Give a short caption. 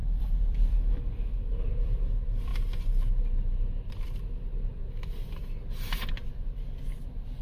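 Car driving at low speed, heard from inside the cabin.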